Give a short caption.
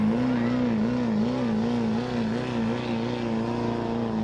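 Chevrolet Silverado's Duramax turbo-diesel V8 held at full throttle under heavy load while pulling a weight sled, its revs wavering up and down in repeated swells as the tires spin and grab in the dirt.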